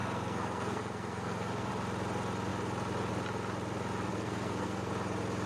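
Powered grinding mill running steadily with a constant drone while peanut-chili sambal pecel paste is pushed through its hopper and ground.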